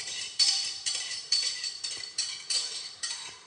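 A utensil scraping and clinking against the inside of a saucepan in repeated strokes, about two a second, as a thick lemon and egg-yolk cream is stirred.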